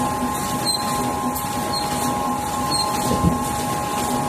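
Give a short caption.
Automatic multi-colour UV tube screen printing machine running.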